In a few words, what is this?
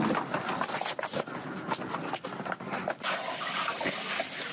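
wet rug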